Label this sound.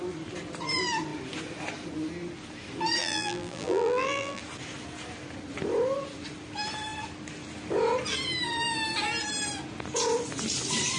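cat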